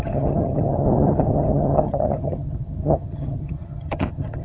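Wind buffeting the microphone, with a hooked rainbow trout splashing at the water's surface. A few sharp clicks about four seconds in.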